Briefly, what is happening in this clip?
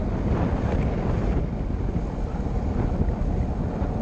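Loud, steady wind noise battering the microphone while moving fast downhill.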